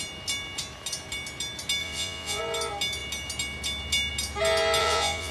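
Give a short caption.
Grade-crossing warning bell ringing steadily while an LIRR DE30AC diesel locomotive approaches.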